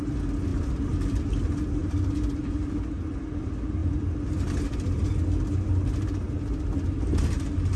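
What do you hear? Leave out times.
A bus engine and road rumble heard from inside the moving bus.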